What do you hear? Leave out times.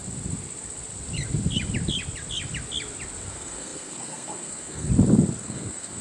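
Outdoor insect chorus droning steadily at a high pitch.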